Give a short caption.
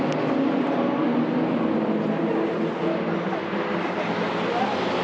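Track-day car engines running steadily nearby: a loud, even engine note that holds a nearly constant pitch, drifting only slightly.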